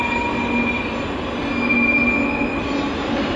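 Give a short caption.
Canadian Pacific freight train rolling past, a steady rumble with thin, high, wavering squeal tones from its steel wheels coming and going over it.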